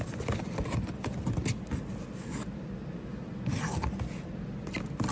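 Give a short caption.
Small objects being handled at close range: irregular taps, clicks and scrapes.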